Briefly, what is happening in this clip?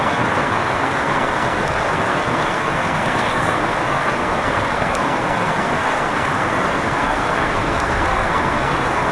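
Shallow mountain river rushing over stones: a steady, unbroken noise of running water.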